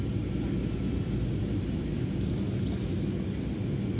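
Steady low rumble of a passenger plane's cabin noise, engines and airflow heard from inside the cabin as the plane descends to land.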